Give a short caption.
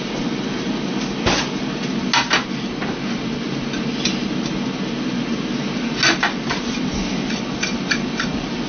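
Crockery being handled: a white ceramic dinner plate set down on a glass placemat, giving a handful of sharp clinks and knocks spread through.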